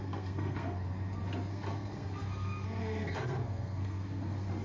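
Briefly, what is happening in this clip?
Komatsu PC200-8 hydraulic excavator's diesel engine running steadily under working load, with a dozen or so sharp clanks and knocks scattered through it as the machine works.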